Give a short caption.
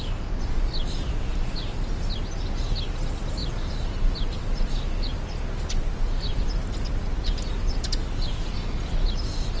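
Small songbirds chirping.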